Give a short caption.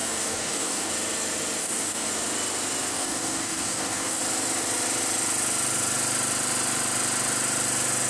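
Sauer WP4205 B3-6 two-stage, water-cooled reciprocating gas booster running steadily.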